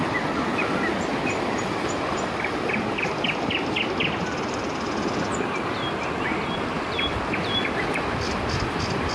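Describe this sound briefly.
A shallow river rushes steadily over rocks in small rapids. Small songbirds chirp and trill over it throughout, several of them in quick runs of repeated high notes.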